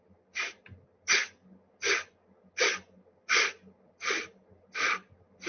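A person forcing breath out through the mouth in eight short, sharp puffs, evenly spaced about three-quarters of a second apart, all from one full inhale. This is the Cleansing Breath pranayama: the diaphragm and rib muscles contract in regular pulses to drive the leftover air out of the bottom of the lungs.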